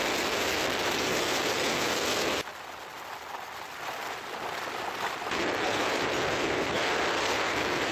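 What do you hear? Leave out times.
Wind rushing over the microphone, mixed with road noise, from a camera carried along a road on a moving vehicle.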